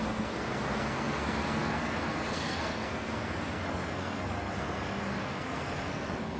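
City street traffic: a steady rumble of vehicle engines and tyres, with a running engine close by.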